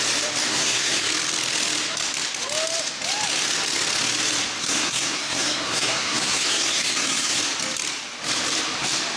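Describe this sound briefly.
A motorcycle engine running and revving inside a wooden Wall of Death drum, the noise filling the drum, with crowd voices underneath.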